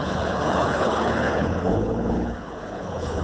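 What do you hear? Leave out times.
Diesel trucks and cars driving past on a highway.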